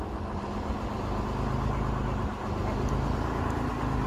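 1948 AEC Regal Mark III bus's diesel engine idling steadily.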